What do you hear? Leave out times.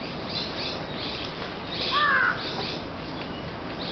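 A crow cawing.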